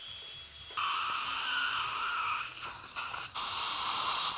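High-speed dental drill running in a patient's mouth, grinding teeth, a steady high-pitched whine over hiss. It gets louder about a second in, dips briefly near three seconds, and gets louder again soon after.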